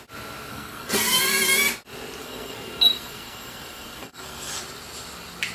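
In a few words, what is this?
robot arm motor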